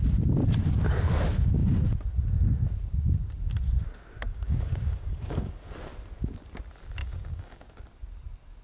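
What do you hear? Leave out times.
Rustling and handling noises, with scattered clicks.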